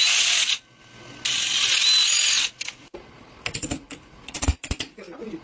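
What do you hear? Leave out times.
DeWalt DCD796 cordless drill running in four short bursts, drilling small pilot holes through the lock's metal faceplate into the door edge.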